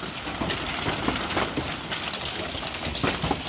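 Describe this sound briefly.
Hailstorm with heavy rain: a steady downpour filled with many sharp hailstone impacts striking hard surfaces.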